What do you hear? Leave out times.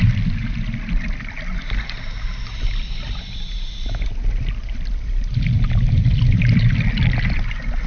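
Underwater sound of scuba diving just below the surface.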